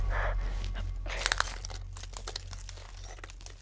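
Gritty scraping and crunching of a body dragging itself across asphalt, with small clicks and two short scuffs. A low drone fades away underneath.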